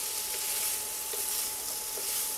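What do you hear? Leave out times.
Diced potatoes sizzling as they fry in oil in a nonstick frying pan, with a wooden spoon stirring them and knocking lightly against the pan now and then.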